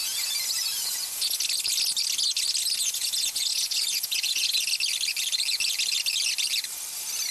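Crowd and street sound sped up many times over in a time lapse, turned into a dense, high-pitched squeaking chatter. It grows busier about a second in and thins out near the end.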